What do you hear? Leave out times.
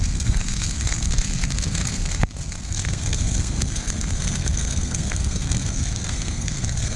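Brush pile of dry tree limbs burning, crackling with scattered sharp pops over a steady low rumble.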